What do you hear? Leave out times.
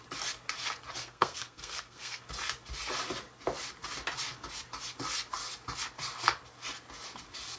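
Fingers rubbing and crumbling dry, crumbly cookie dough mix in a small plastic bowl.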